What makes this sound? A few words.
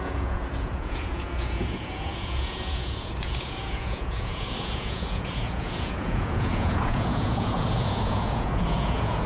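spray paint can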